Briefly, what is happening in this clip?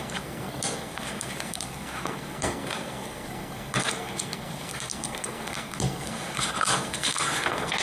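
Small plastic LEGO bricks handled in the fingers while stickers are pressed on.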